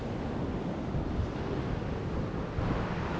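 Surf washing on the beach, with wind buffeting the microphone. The wash swells louder a little after two seconds in.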